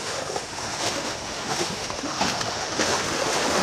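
Shallow seawater splashing and sloshing around wading legs, with small waves washing in at the shoreline; irregular splashes over a steady wash of water.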